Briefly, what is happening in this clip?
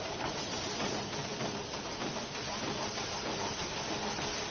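Steady hiss of steam from a Crown two-foot-gauge steam locomotive running along the track, heard from the cab.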